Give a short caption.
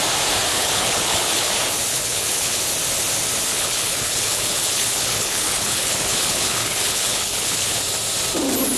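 Homemade air-breathing jet engine with a de Laval nozzle firing: a loud, steady rushing noise of its exhaust.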